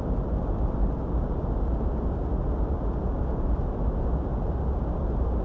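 A steady, even low rumble with no pitch or rhythm, holding one level throughout.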